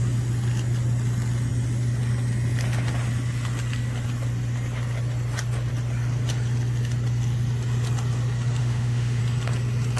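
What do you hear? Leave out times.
Model train running on its track: a diesel locomotive pulling a hopper car, giving a steady low hum with a few faint clicks.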